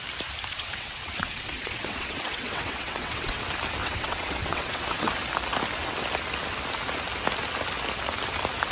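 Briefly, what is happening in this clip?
Heavy rain falling steadily, with scattered louder single drops striking close by.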